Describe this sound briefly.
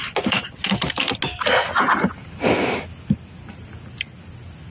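PCP air rifle being handled between shots.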